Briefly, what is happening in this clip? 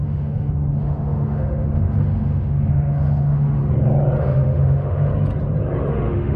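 Engine drone of a small propeller plane: several steady pitched tones that grow louder throughout.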